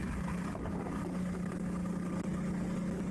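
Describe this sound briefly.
Car engine running steadily at highway speed, heard from inside the cabin along with road noise.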